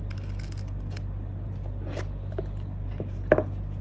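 A small cardboard box being cut open with a blade along its edge, a quick run of crisp little snips, then softer scraping as it is handled and one sharp click near the end. A steady low hum runs underneath.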